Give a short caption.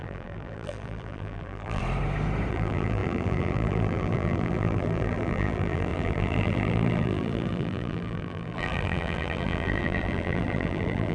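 Diesel engine of a 1993 Kenworth semi tractor driving across a dirt yard.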